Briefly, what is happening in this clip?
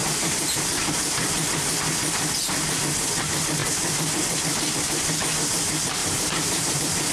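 Steam tank locomotive working steadily as it hauls the train, heard from an open carriage window just behind it: the engine's steam and exhaust mixed with wheels running on the rails and wind rush, at an even level throughout.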